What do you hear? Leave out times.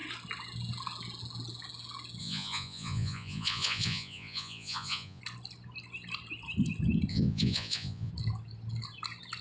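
Light splashing and dripping of shallow water as a small dog wades through it.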